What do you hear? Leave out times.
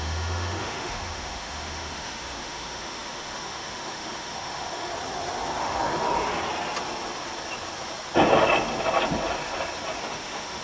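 Steady vehicle running noise, swelling briefly.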